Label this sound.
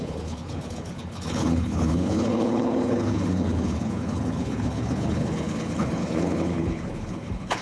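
car engine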